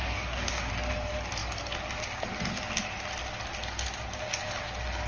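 Heljan model MO railcar and its coaches running on model railway track: faint, irregular clicking of the wheels over rail joints and points, over a steady thin hum.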